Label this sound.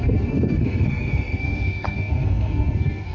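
freight train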